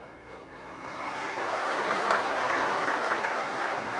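Audience applauding, building up over the first second or so and then holding steady.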